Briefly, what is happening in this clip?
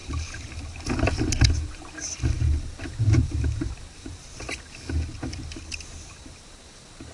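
Water slapping and sloshing against a plastic kayak hull on choppy water, with irregular low thumps and a few sharp knocks, picked up by a camera mounted on the kayak.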